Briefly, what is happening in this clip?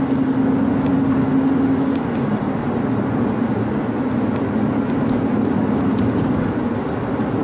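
Dodge Magnum R/T's 5.7 HEMI V8 through a Flowmaster American Thunder exhaust, heard from inside the cabin with the windows down while driving in town.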